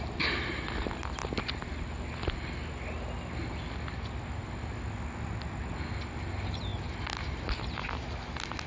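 Outdoor ambience with a steady, high insect drone, broken by scattered light clicks and taps, with a small cluster of them near the end.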